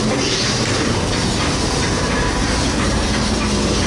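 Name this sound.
room ambience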